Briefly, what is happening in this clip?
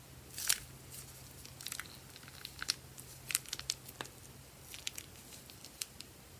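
Plastic piping bag crinkling as hands squeeze and flatten it: scattered faint crackles and clicks.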